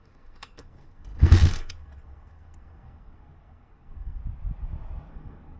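Pit bike with a 170 engine being kick-started: a couple of light clicks, then a loud kick of the kickstarter about one and a half seconds in, and a low chugging about four seconds in as the engine turns over without catching.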